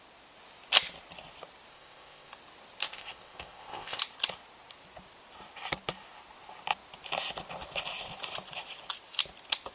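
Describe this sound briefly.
Scattered sharp clicks and cracks at irregular intervals.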